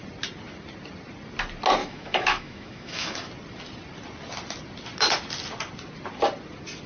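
Small tools and parts being picked up and set down on a wooden workbench: scattered light clicks and clinks at irregular intervals, the loudest about one and a half seconds in.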